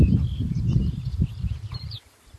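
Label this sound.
wind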